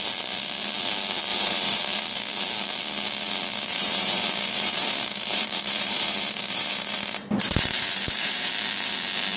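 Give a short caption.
Wire-feed welder arc crackling steadily as beads are run on steel.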